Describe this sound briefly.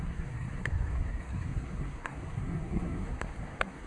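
Thunder rolling in low rumbles over a steady hiss of rain.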